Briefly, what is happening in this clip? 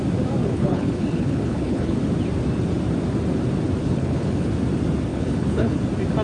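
Steady, even rushing of river water flowing over a nearby waterfall.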